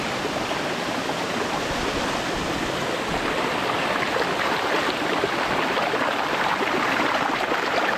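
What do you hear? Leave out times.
Steady rushing of a small waterfall and the shallow stream below it running over rocks.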